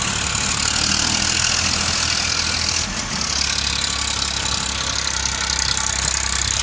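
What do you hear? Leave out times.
Farmtrac tractor's diesel engine running steadily at about 1200–1300 rpm under light load, in first low gear, while it drives a soil loader.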